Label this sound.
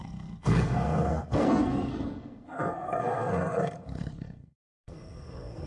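big cat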